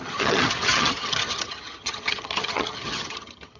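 Thin plastic shopping bag rustling and crinkling as it is handled, in uneven spells with a few sharp crackles, dying away near the end.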